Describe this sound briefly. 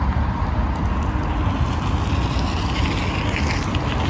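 Wind rumbling and buffeting on the microphone in open air, steady throughout.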